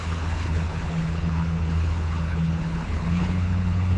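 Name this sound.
boat engine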